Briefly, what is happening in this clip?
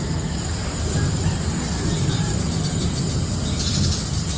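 Dusk ambience: a steady low rumble.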